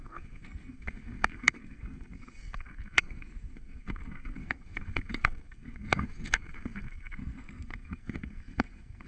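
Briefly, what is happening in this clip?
Mountain bike rolling over a dirt singletrack: a steady rumble of the tyres on the trail, broken by many irregular sharp clicks and knocks as the bike rattles over bumps.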